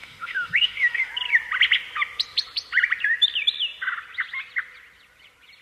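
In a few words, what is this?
birds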